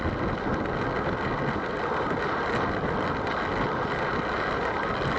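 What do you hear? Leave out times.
Steady wind rushing over a bike-mounted camera's microphone while riding a road bicycle at speed, mixed with tyre and road noise.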